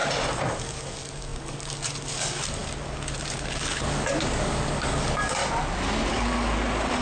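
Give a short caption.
Food sizzling and crackling on a hot round toast griddle, with the rustle of shredded cabbage being piled on by a plastic-gloved hand over a steady low kitchen hum.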